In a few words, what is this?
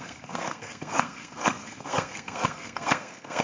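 food chopper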